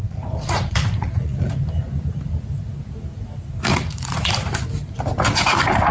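Paper pages of a large picture book rustling as they are handled and turned: a couple of brief rustles about half a second in, then louder rustling around three and a half seconds in and again near the end as the pages are flipped.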